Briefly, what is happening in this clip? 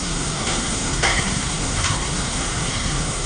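Restaurant kitchen line at work: a steady hiss of food frying over a low hum from the ventilation hood.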